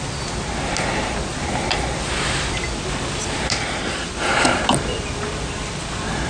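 Light sharp clicks and taps of a freshly unmolded slip-cast clay piece being handled by fingers: four separate clicks about a second apart, the loudest a little past the middle, with a brief scraping rustle just before the last one.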